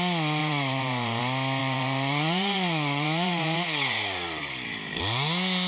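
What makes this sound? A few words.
chainsaw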